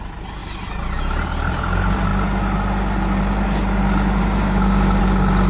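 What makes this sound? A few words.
backhoe loader engine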